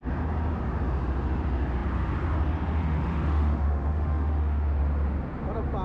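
Road traffic on a multi-lane road, cars passing as a steady wash of noise with a strong low rumble that eases about five and a half seconds in.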